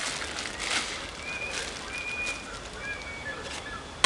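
A bird gives a few thin, level whistled notes over faint rustling and handling noise. About four seconds in comes a quick cluster of loud sharp clicks as camp gear is picked up.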